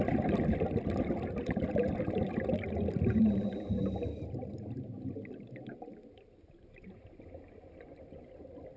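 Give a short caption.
Scuba diver's exhaled bubbles, heard underwater through a camera's dive housing.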